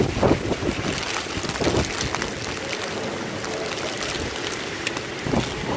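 Typhoon wind gusting hard with driving rain hissing, and gusts buffeting the microphone in repeated rumbling surges, strongest at the start and again near the end.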